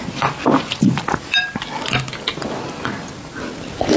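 Chopsticks clicking and tapping against a porcelain bowl while picking through saucy braised meat, with one ringing clink about one and a half seconds in. Near the end comes a softer, wet bite as a piece is taken into the mouth.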